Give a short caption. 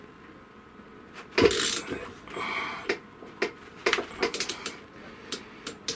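Socket ratchet clicking as it turns the forcing bolt of a three-jaw hub puller, drawing the hub off the tapered spindle of a marine diesel's raw-water pump.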